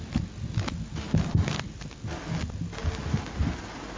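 Soft low thumps over a steady hum with a thin high tone, and two sharper knocks close together about one and a half seconds in.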